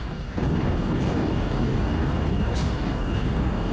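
Steady city street noise, a low traffic rumble and hiss, with a faint thin high tone coming and going.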